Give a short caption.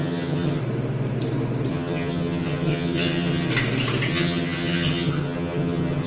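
Wet, soapy hands rubbing over bare skin, making irregular short wet crackles over a steady low hum.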